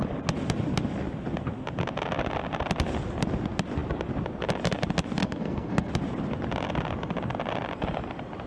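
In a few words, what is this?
fireworks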